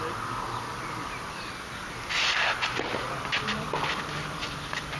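A tennis racket strikes a ball with one sharp crack about three seconds in, just after a shoe scuffs across the clay court. A few fainter knocks follow as play goes on.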